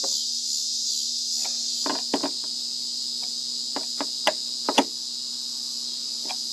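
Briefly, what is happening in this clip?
Steady chorus of crickets.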